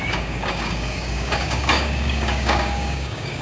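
Kobelco crawler excavator's diesel engine working hard under hydraulic load as it lifts and swings a bucketful of soil: a loud low drone that drops off suddenly about three seconds in, with scattered sharp metallic clanks.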